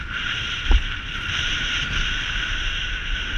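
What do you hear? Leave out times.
Sliding down a groomed ski run, heard through a GoPro in its housing: a steady rushing hiss of snow under the rider with wind buffeting the camera microphone, swelling as speed builds.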